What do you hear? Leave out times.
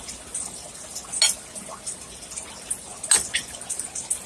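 Metal knife and fork cutting a gravy-covered hamburger steak on a plate.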